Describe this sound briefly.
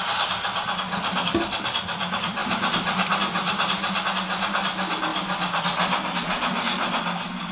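Model steam locomotive running on a layout, with a fast, even, rhythmic chuffing over a steady low hum.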